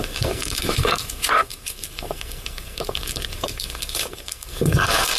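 Thin plastic bag around a small toy figure crinkling as it is handled and then cut with scissors: scattered short crinkles and clicks with a quieter stretch in the middle, and a soft thump near the end.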